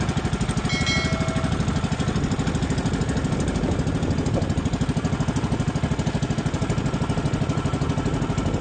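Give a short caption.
Small engine of a motorized outrigger fishing boat running steadily under way, a rapid, even chugging pulse.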